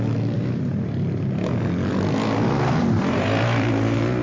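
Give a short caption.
Dirt bikes racing, their engines revving up and dropping back again and again as they pass.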